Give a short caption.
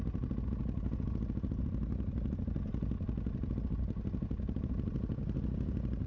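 Motorcycle engine idling steadily close to the microphone.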